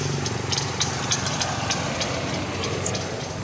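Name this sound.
vehicle engine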